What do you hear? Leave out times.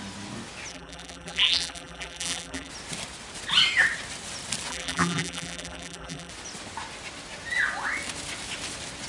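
Eight-week-old puppies yipping and squealing as they play.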